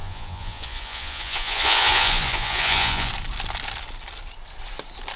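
Gritty bonsai soil crunching and pouring as a barberry's root ball is worked loose from a plastic mesh pot and the grains fall into a plastic tray. It is loudest about one and a half seconds in.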